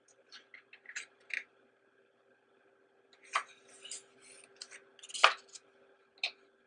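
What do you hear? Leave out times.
Paper pages of a program book being handled and turned: scattered short rustles and taps.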